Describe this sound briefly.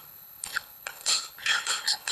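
Metal teaspoon stirring mashed raspberry jam in a plastic tub.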